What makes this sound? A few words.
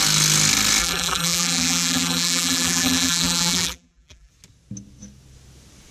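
impact driver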